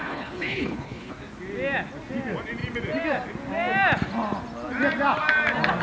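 Several voices shouting and calling out across a football pitch, overlapping calls that rise and fall in pitch, with no clear words.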